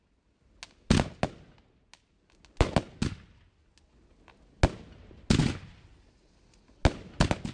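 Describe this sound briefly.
Aerial fireworks going off: a rapid series of sharp bangs, often two or three close together, with short gaps between, each bang echoing briefly.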